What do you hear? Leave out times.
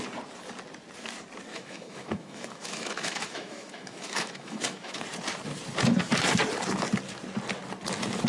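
Thin Bible pages being leafed through, paper rustling and crinkling.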